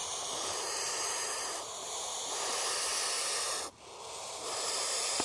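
Turkey vulture chicks hissing: long breathy hisses with a short break about three and a half seconds in, the defensive hiss of vulture nestlings disturbed at the nest.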